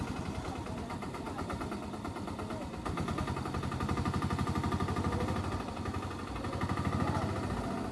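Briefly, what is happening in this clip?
A vehicle engine idling steadily, with people's voices talking in the background.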